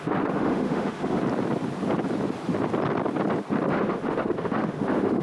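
Wind noise on the microphone, an irregular rushing that rises and falls in level.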